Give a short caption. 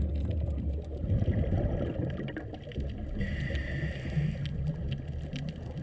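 A scuba diver breathing through a regulator, heard underwater through the camera housing.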